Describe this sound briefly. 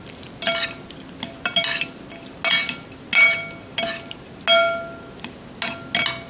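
A metal spoon clinking against a ceramic bowl while tossing boiled squid pieces in sauce.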